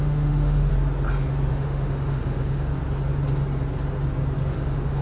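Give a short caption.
Vehicle engine idling, heard inside the cabin.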